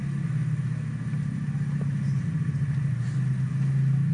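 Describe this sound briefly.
A low, steady rumble through the sound system.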